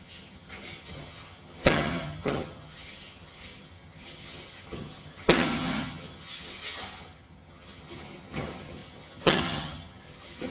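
Aikido breakfalls: thrown partners hit the dojo mat three times, about four seconds apart. Each is a sharp thud with a short noisy tail, and softer knocks follow the first and the last.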